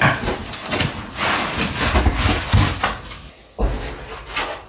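Foam packing blocks rubbing and scraping against a cardboard shipping box as the packed unit is lifted out, with plastic wrap rustling and a few soft knocks.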